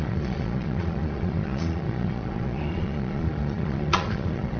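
Steady low machine hum, with a single sharp click about four seconds in.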